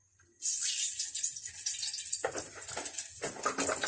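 Cooking oil poured from a plastic jerrycan into a pan on the stove: a loud hiss sets in suddenly about half a second in, then turns rougher and more irregular about two seconds later.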